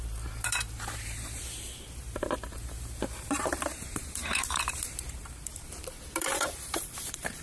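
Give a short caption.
Cookware and utensils being handled.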